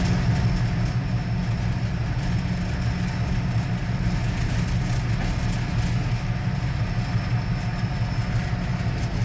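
Diesel locomotive engine running steadily under way, a loud, low, even drone, heard close beside the engine compartment.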